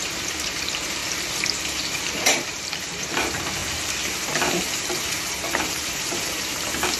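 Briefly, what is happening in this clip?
Sliced onions sizzling steadily in hot oil in a non-stick kadai.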